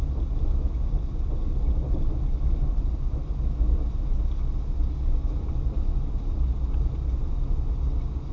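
A car driving, heard from a dashcam inside the cabin: a steady low rumble of engine and tyre noise on a paved road.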